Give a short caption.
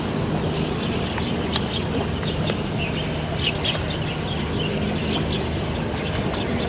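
Short bird chirps scattered over a steady low outdoor background.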